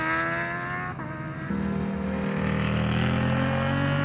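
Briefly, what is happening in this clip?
Racing sport motorcycles running at high revs, engine pitch climbing as they accelerate and sinking as they back off through the corner. The sound changes abruptly a few times.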